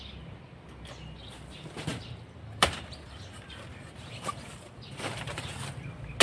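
A machete chopping into the stalk of a banana bunch: two sharp strikes about three and a half seconds apart, with a few lighter knocks between.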